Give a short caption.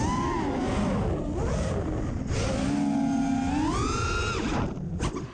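Brushless motors of a TBS Source One 5-inch FPV quadcopter on DAL T5040 props, heard from the onboard camera: a whine that rises and falls in pitch with the throttle over a rush of wind.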